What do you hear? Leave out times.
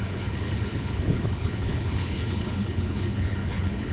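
Coal train cars rolling past on the rails with a continuous low rumble of wheels, broken by a few sharp, louder knocks.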